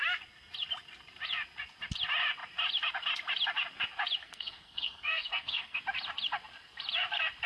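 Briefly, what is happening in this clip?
Many birds calling at once: a dense, continuous run of short chirping and whistling notes, repeated quickly with brief lulls.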